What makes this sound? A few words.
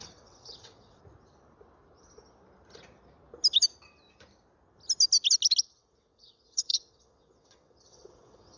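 goldfinch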